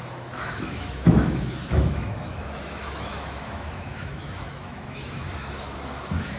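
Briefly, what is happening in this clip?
Radio-controlled off-road car running on an indoor track, its electric motor whining faintly up and down in pitch.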